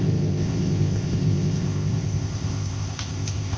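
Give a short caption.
Battery-powered toy train's small electric motor and plastic gears running with a low, steady whir, as the wheels spin while it is held.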